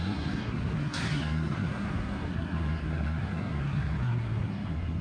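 Engine of a Mack recycling truck running as the truck creeps closer, a steady low rumble that shifts in pitch a little. A short hiss of air, typical of the truck's air brakes, comes about a second in.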